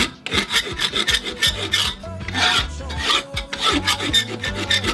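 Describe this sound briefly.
Hand file rasping on steel in quick repeated back-and-forth strokes, filing down a lump so the file runs cleanly into the corner of a forged steel bar.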